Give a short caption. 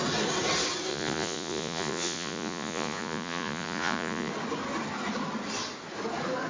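Machinery of a wood veneer processing line running steadily, conveying thin veneer sheets over rollers: a dense mechanical clatter with a few sharper clicks.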